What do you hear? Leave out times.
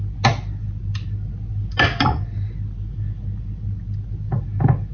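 Metal spoon knocking and clinking against glass dishes while white sauce is scooped and spread.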